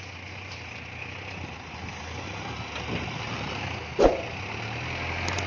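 Sonalika tractor's diesel engine running under load as it pulls a fully loaded trolley, growing slowly louder. A single sharp knock comes about three and a half seconds in.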